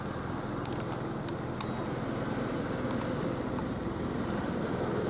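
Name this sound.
truck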